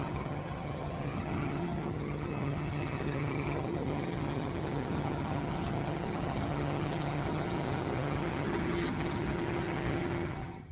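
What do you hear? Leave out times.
Kubota compact track loader's diesel engine running steadily under load while it works an OMEF tree shear.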